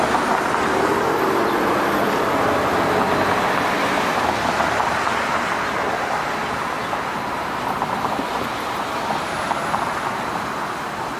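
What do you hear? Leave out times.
Steam from an underground district steam system venting up through a cast-iron manhole cover.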